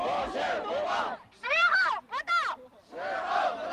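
Slogans shouted in Chinese: a woman's voice through a handheld megaphone alternates with a crowd of protesters chanting the lines back in unison. The shouting comes in short, loud phrases with brief gaps between them.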